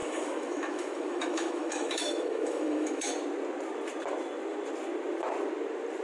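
About five light, sharp metallic clicks and knocks as a mountain bike's frame is set into a hitch-mounted bike rack's cradles and secured, over steady faint background noise.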